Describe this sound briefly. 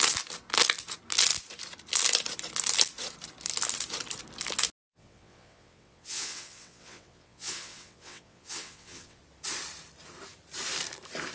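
Hands squeezing, stretching and pressing thick slime, which gives off dense, irregular sticky crackles and small pops. There are brief quieter gaps where one batch of slime gives way to the next.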